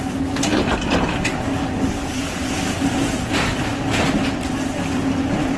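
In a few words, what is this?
factory machinery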